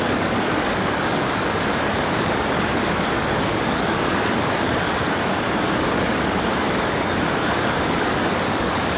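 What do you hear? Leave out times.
Steady roar of rushing water, an even noise that does not change.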